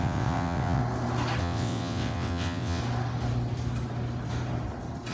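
LiftMaster garage door opener lowering a white metal sectional garage door: a steady motor hum with a few sharp clicks, the hum stopping about four and a half seconds in as the door reaches the floor. The speaker calls the closing sound strange.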